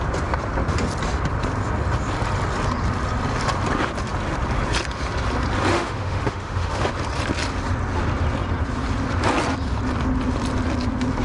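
Black plastic bag crinkling and rustling in irregular bursts as a deflated vinyl inflatable raft is folded, stuffed and pressed down into it, over a steady low rumble.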